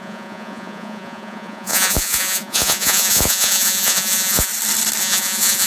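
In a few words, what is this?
welder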